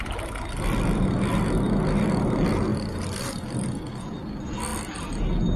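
Traffic passing over the road bridge overhead, heard from underneath as a steady rumbling rush that swells twice.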